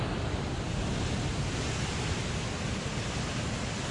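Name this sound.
ocean surf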